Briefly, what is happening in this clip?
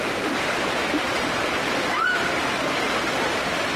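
Steady rush of running water, like a stream or small waterfall.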